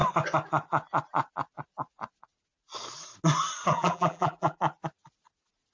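Hearty laughter during a laughter yoga exercise, in two bouts of rapid 'ha-ha' pulses, about six a second, each fading away. The second bout starts about three seconds in.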